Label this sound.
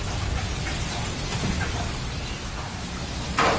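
room tone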